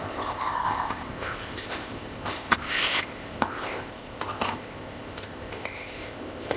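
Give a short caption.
Cooking utensils knocking, scraping and clinking against pans and dishes in scattered sharp strokes, over a steady low hum.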